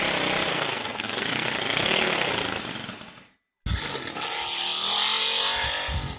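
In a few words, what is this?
motorcycle engine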